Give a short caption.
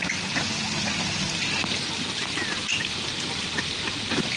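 Waterfowl on a pond, ducks with a mute swan.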